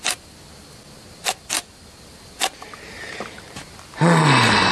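Chainsaw throttle trigger clicking as it is squeezed and released, several times, mostly in quick pairs. Near the end a louder breathy sound with a falling low tone lasts about a second.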